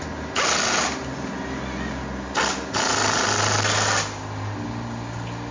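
Pneumatic impact wrench rattling in bursts on a car wheel's lug nuts: a half-second burst about half a second in, a brief one at about two and a half seconds, then a longer burst of over a second.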